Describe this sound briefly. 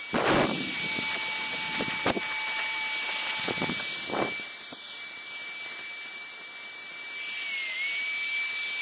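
Handheld angle grinder with a sanding disc running and sanding carved teak wood: a high motor whine that holds steady and dips in pitch whenever the disc is pressed into the wood, over the hiss of abrasion.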